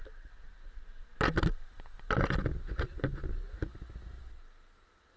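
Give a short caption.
Handling noise of a small action camera being moved and set down on a wet tiled floor.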